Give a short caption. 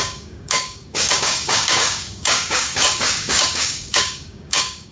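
Hammer blows on a metal bearing driver, tapping new bearings into a Mud Buddy mud-motor lower unit housing, with the driver resting on the inner race.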